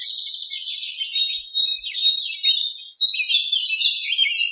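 Songbirds singing, a busy run of quick high chirps and trills.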